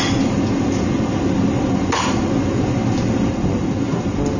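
One sharp metallic clink against the wok about two seconds in, over a steady hiss.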